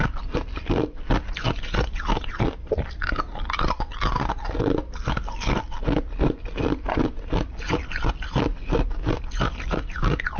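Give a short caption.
Ice cubes being bitten and chewed, a dense, unbroken run of sharp crunches.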